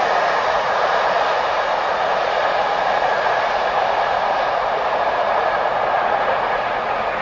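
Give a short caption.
Southern Railway Merchant Navy class Pacific steam locomotive 35028 Clan Line passing at speed with a train of Pullman coaches.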